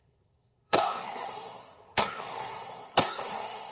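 Four pistol shots from a Glock, fired about a second apart, each trailing off over about a second.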